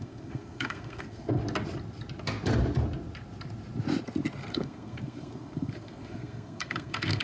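Irregular light plastic clicks and taps of Lego pieces being handled, with one louder knock about two and a half seconds in and a quick run of clicks near the end.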